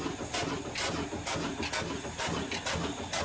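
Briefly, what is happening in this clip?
Old horizontal single-cylinder diesel oil engine with a heavy flywheel running just after start-up, driving a flat belt.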